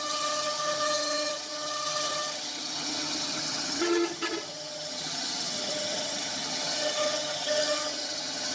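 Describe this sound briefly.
CNC router spindle carving a relief pattern into a wooden panel: a steady whine over a hiss of cutting.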